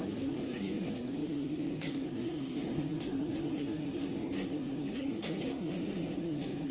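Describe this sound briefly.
A steady, even hum, like a motor or fan running.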